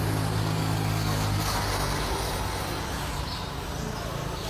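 A motor vehicle's engine hum passing by, swelling to its loudest about a second in and then slowly fading.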